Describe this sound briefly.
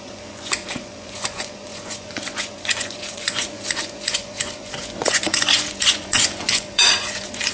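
Metal fork clinking and scraping against a glass bowl while mashing and mixing ricotta into beaten egg and grated cheese: a fast, irregular run of small clinks.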